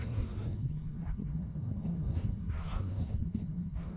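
Insects droning steadily in two high, unchanging tones, over a continuous low rumble on the microphone and a few soft swishes of footsteps brushing through grass.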